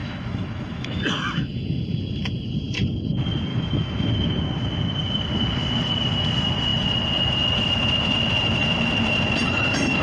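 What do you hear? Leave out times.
Class 40 diesel-electric locomotive passing slowly at close range. Its English Electric 16-cylinder engine's rumble grows as it draws near, under a steady high whistle that slowly falls in pitch, typical of the class's turbochargers.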